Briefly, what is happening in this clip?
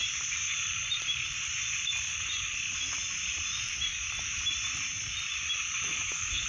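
Night chorus of many frogs calling together without a break, a dense mass of high, rapidly repeated calls, with a few brief clicks scattered through it.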